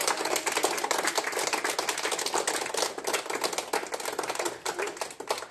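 A crowd of people clapping their hands continuously and fast, thinning out and getting quieter near the end.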